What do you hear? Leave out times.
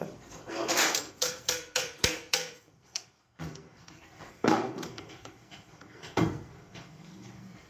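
Metal parts and hand tools clinking and knocking irregularly against a sewing machine head as it is assembled by hand on a workbench.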